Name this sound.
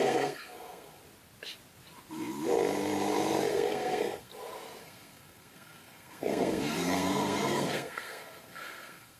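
snoring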